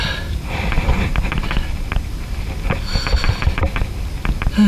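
Irregular sharp clicks and knocks from a spinning reel and rod being worked against a hooked fish, the loudest near the end. Sniffing breaths near the start.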